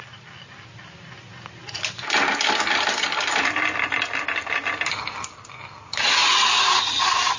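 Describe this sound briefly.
Marbles rolling and clattering down a marble run: scattered clicks, with several longer bursts of rapid rattling.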